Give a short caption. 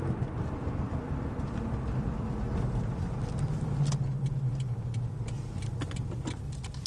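Subaru WRX/STI's turbocharged flat-four engine, heard from inside the cabin while driving. It revs up in pulls, and the pitch drops at each gear change.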